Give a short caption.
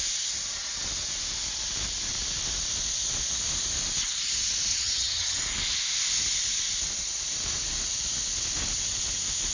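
Electric arc welding a seam in steel.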